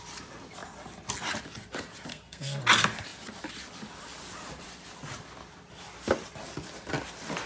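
Cardboard box being handled and unpacked: the flaps and sides scrape and rub, with a few sharper knocks of the box at irregular moments.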